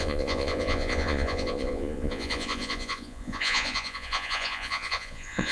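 Plastic eraser rubbing back and forth on a bare Baltic birch wood panel, lifting graphite pattern lines: a faint, scratchy rubbing in short strokes, with a pause near the middle and easing off over the last second or so.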